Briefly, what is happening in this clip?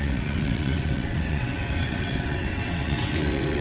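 CSX double-stack intermodal freight train passing close by: steel wheels rumbling steadily over the rails under the container well cars.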